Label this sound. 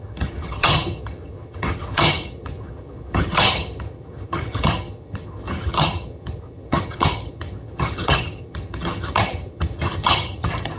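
leather skiver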